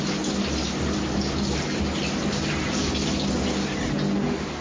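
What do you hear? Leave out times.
Tap water running from a faucet into a stainless steel sink, splashing over hands rubbed together as they are rinsed.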